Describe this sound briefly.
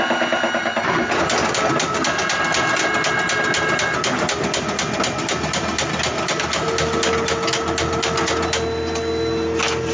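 Canon imageRUNNER 2204 photocopier making a copy after a faint key beep.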